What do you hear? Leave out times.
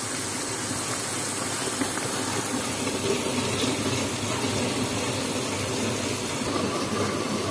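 Potato fries deep-frying in a pan of oil, a steady sizzle.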